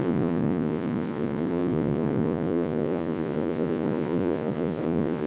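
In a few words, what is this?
water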